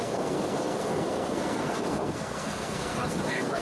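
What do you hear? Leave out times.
Engine and road noise of an open-sided, canopied passenger vehicle heard from the passenger seat while it drives along a concrete road.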